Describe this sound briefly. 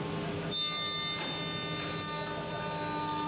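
A 5-axis CNC router's spindle whines steadily while its cutter mills a curved wooden stair-handrail blank, with the continuous rasp of the bit cutting wood. The pitch of the whine shifts a few times as the cut goes on.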